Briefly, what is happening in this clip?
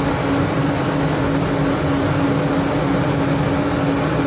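Steady background hum.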